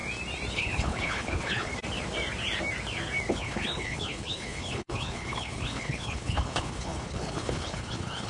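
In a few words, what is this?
hwamei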